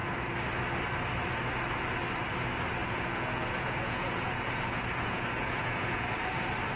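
Steady mechanical hum and hiss at an even level, with a constant low drone underneath.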